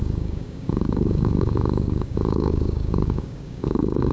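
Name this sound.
cat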